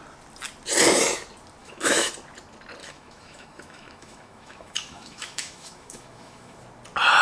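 A man slurping and chewing spicy chili jjajang ramen noodles, with short, loud slurps about a second in, again about two seconds in, and once more near the end.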